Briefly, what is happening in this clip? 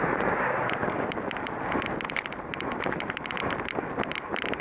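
Road bicycle riding at speed: wind rushing over the bike-mounted camera's microphone with tyre and road noise, broken by frequent irregular clicks and knocks over cracked asphalt.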